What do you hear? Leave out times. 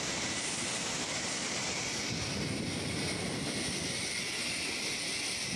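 Zipline ride.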